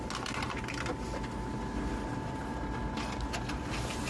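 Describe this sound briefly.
Coins fed by hand into a self-checkout's coin slot, clattering and clicking through the coin acceptor.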